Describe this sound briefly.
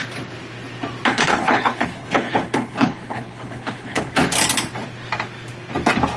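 Irregular metallic clicks and clunks of a hand tool at work inside a pickup's door shell as the last 10 mm bolt of the door handle is loosened, over a steady low hum.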